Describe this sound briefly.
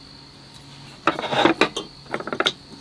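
Clinks and knocks of dishes, cookware and utensils being handled and set down, in many separate light strikes.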